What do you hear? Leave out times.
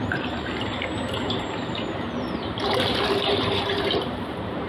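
Water poured by the cupful into a pan of sambar, splashing into the liquid in separate pours.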